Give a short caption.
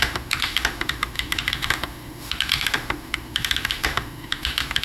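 Continuous fast typing on a Vortex Pok3r 60% mechanical keyboard with lubed Holy Panda tactile switches, a stainless steel plate and PBT keycaps, with a few short pauses between bursts. A faint low electrical buzz runs underneath, which the owner puts down to a fault in his Blue Yeti microphone.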